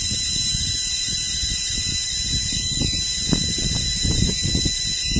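Steady high-pitched electrical hiss with a thin continuous whine from a running spark-gap high-voltage coil rig and its inverter. Under it are an uneven low rumble and a few soft knocks.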